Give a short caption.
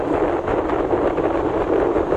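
Passenger train coaches running at speed, heard from an open door or window aboard: a steady rush of wheel-on-rail noise.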